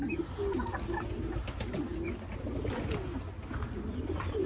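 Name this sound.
birds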